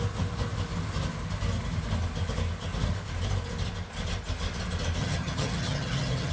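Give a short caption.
Chevrolet ZZ572 big-block V8 in a lifted Chevy pickup, running with a loud, choppy rumble and revved now and then.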